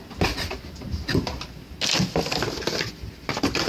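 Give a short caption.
A cardboard box and its clear plastic insert being opened and handled.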